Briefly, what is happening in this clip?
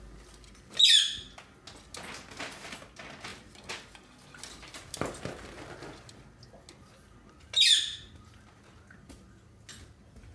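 Hawk-headed parrot bathing in its water bowl.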